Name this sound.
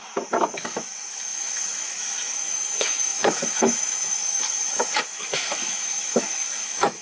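wood chopping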